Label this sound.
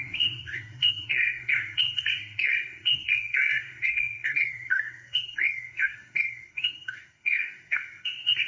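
bulbul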